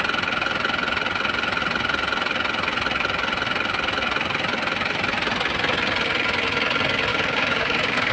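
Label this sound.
car engine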